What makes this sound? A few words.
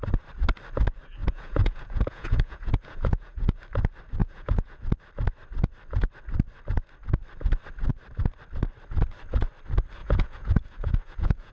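footsteps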